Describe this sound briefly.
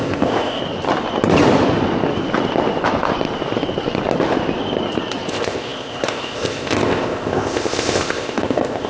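Aerial fireworks display: a steady run of shell bursts, bangs and crackles.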